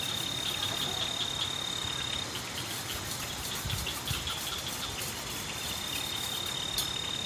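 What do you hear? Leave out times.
Night insects calling.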